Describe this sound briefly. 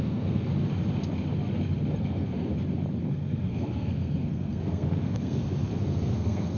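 Steady low rumble of a catamaran ferry's engines, heard on board.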